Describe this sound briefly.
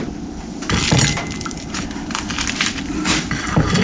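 Scattered light clicks and taps of a sandwich being handled on a ceramic plate as the toasted English muffin top is set on and the sandwich is pressed and picked up by hand.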